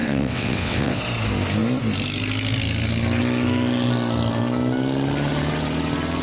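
Amilcar C.G.S. vintage sports car's small four-cylinder engine revving as it pulls away and drives off, its pitch rising and then falling about halfway through.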